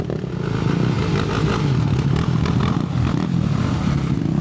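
Two dirt bike engines running as the bikes pull off, with a few sharp clacks about three seconds in.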